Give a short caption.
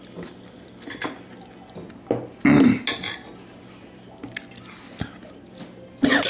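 Eating at the table.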